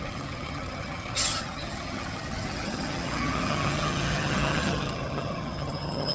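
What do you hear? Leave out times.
Mack front-loader garbage truck's diesel engine pulling away and accelerating.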